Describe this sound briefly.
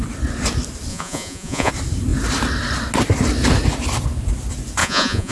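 Gear-handling noise: rustling of a jacket and a canvas hatchet cover.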